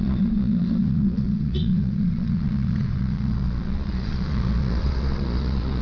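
Yamaha Aerox 155 scooter ridden in slow traffic: wind rumble on the microphone over the single-cylinder engine, whose steady low hum fades out about halfway through as the scooter slows.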